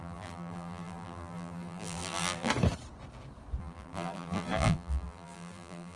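Rustling and shuffling handling noise inside a car's rear cabin, with a sharp click about three seconds in and a louder one near five seconds.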